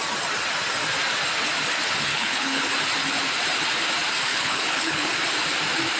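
Heavy rain pouring steadily: a dense, even hiss of rainfall.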